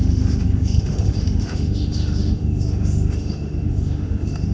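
Small birds chirping quickly and repeatedly, over a steady low rumble and footsteps on dirt.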